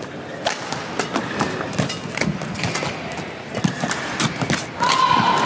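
Badminton rally: rackets strike the shuttlecock with sharp cracks every second or so, and court shoes squeak as the players lunge and push off. About five seconds in there is a longer squeal and the arena noise swells as the final shot goes long.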